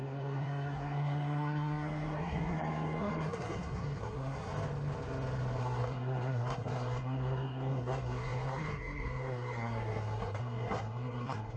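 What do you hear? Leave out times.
Renault Mégane RS's turbocharged 2.0-litre four-cylinder engine under hard acceleration, heard inside the cabin: the pitch climbs through each gear and steps down at the upshifts.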